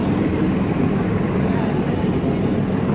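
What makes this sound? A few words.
train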